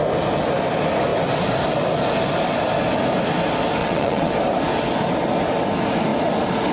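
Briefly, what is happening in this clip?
Distant jet roar of an F-22 Raptor's twin Pratt & Whitney F119 turbofans, steady throughout the display pass.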